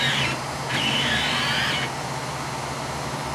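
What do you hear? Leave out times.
Stepper motors of a Rostock MAX delta 3D printer whining as its effector is jogged around. There are about five short moves with brief pauses between; in each, the whine rises and falls in pitch as the motors speed up and slow down. A steady low hum runs underneath.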